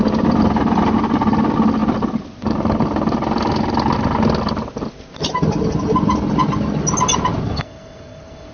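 Homemade table saw's blade-tilt mechanism being cranked round by a threaded rod turned with locking pliers: scraping, rattling metal in three runs of a couple of seconds each, with light clicks through the last.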